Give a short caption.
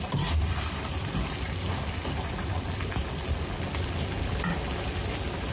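Shrimp sizzling in a sauce in a wok, a steady hiss throughout.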